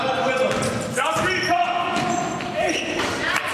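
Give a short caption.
Indoor basketball game: the ball bouncing on the gym floor, sneakers squeaking and players calling out, echoing in a large gym.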